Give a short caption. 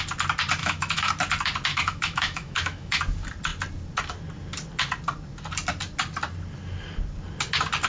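Computer keyboard typing in fast runs of keystrokes, with a few brief pauses.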